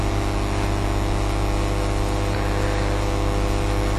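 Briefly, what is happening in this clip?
Steady, buzzy electrical hum, strongest low down.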